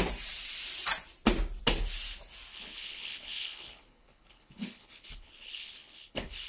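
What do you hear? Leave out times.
Hands rubbing and pressing across the face of a sheet of insulated plasterboard: dry scraping in repeated strokes, with several sharp knocks as the board is pushed and tapped against the wall.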